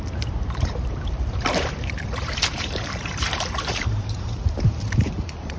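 Newfoundland dog wading through shallow lake water, its legs splashing in a run of splashes about two to four seconds in, as it heads out to swim.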